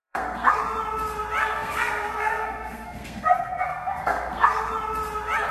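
German Shepherd whining and yipping in excitement, high rising cries coming round again and again, starting suddenly about a third of a second in.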